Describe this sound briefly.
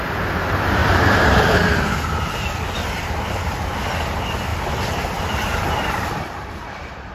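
Amtrak passenger train passing at speed.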